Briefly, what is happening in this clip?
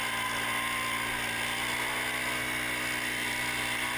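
Handheld leaf blower running steadily at high speed with an air rush, its pitch dipping slightly now and then as it is swung.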